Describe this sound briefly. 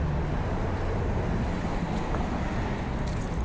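Steady city street traffic: a low, continuous rumble of car engines and tyres at an intersection, with a few faint clicks.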